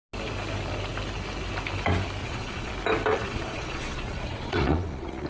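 Chicken seekh kebabs sizzling steadily in hot oil in a pan, with a few sharp metal clinks, the loudest pair near the end as the lid goes on to smoke them over a hot coal.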